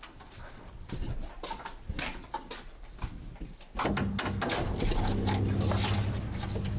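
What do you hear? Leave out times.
Scattered clicks, clunks and rattles of hand tools and plastic trim as speakers and wiring are worked out of a car's rear parcel shelf.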